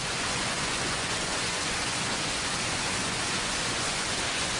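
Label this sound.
rain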